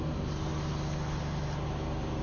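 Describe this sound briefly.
Semi truck's diesel engine running under way, heard from inside the cab.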